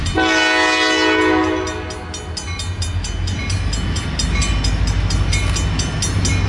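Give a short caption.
Diesel locomotive's air horn sounding the grade-crossing signal (long, long, short, long) as a freight train approaches, over the steady low rumble of its engines.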